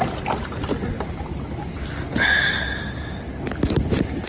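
A knife cutting fish into cubes on a board on a kayak: a quick run of sharp knocks about four seconds in, over a low steady rumble, with a brief high tone about halfway through.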